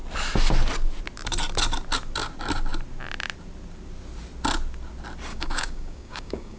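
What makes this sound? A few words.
handling noise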